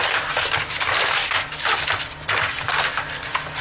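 Paper rustling in irregular bursts as letters and envelopes are handled.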